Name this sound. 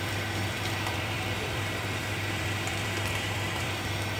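blow torch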